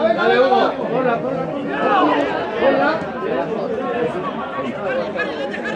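Several people talking at once close by, a loud mixed chatter of voices with no single clear speaker: spectators talking at the side of a football pitch.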